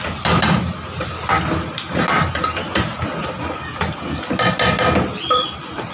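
Wooden spoon stirring chicken korma in a metal pot, with a handful of sharp knocks and scrapes against the pot's side, some ringing briefly; a cluster of three quick knocks comes about four and a half seconds in.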